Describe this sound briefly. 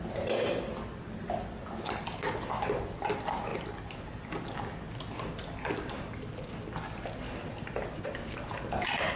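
Golden retriever chewing raw carrot: wet chomping broken by irregular sharp crunches.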